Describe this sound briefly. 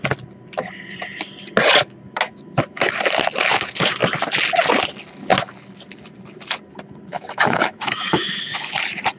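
Foil trading-card pack wrappers crinkling and rustling in the hands, with sharp clicks and scrapes as a cardboard card box is opened and the packs are pulled out, in three bursts.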